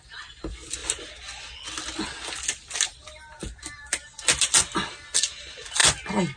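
Clear packing tape being pulled off its roll and pressed onto a plastic-wrapped cardboard shipping box: a series of short, sticky ripping noises, the loudest about six seconds in.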